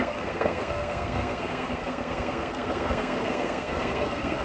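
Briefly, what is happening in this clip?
Scania P-series truck's diesel engine idling steadily, with a low rumble and a steady higher whine over it.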